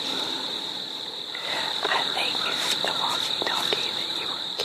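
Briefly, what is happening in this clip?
Steady high-pitched trilling of crickets, with hushed whispering from two people at times.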